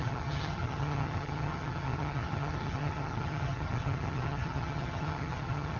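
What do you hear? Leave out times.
Steady low background rumble.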